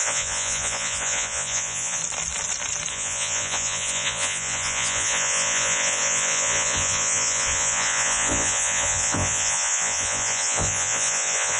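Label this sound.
frying food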